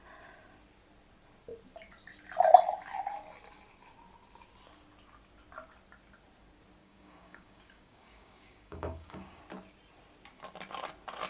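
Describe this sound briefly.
Orange Fanta poured from a plastic bottle into a glass mug and fizzing, amid scattered clicks and taps of the bottle, cap and glass.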